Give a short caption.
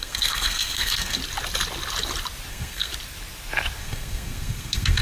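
Water splashing and crackling beside an inflatable boat as a rainbow trout is released by hand over the side.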